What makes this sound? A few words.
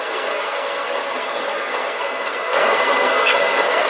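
hand sanding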